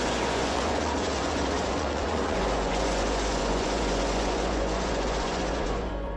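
Dense, continuous barrage of rapid gunfire from a film ambush scene, dying away about five and a half seconds in.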